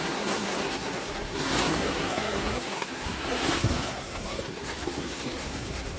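Sea waves washing and breaking over rocks, swelling about two and four seconds in, with wind rumbling on the microphone.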